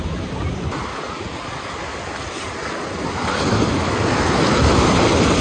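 Small sea waves washing and splashing against a concrete pier and the shingle beach, growing louder in the second half, with wind on the microphone.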